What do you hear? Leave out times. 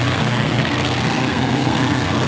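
Motion 35 powerboat's engines running, a loud, steady deep engine note.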